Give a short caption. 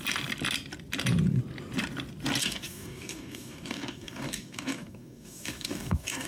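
Plastic Plarail toy train cars handled on plastic track: irregular clicks, rattles and scrapes as the tender and coach are worked apart and together at their hook couplers.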